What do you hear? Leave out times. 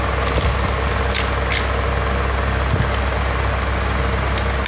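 A steady low hum of background machinery, with a few faint clicks of hard plastic parts being handled.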